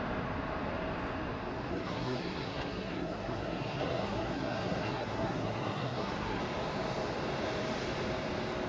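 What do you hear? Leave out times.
Airbus A380-861's four Engine Alliance GP7200 turbofans running at taxi power: a steady rushing hum with held whining tones.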